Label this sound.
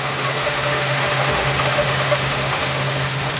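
frying oil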